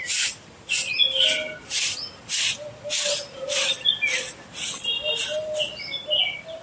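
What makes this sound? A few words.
broom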